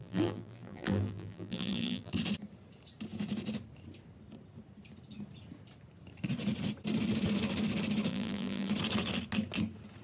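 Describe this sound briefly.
Spark plugs being handled and clamped in a steel bench vise: sharp metal clicks and knocks.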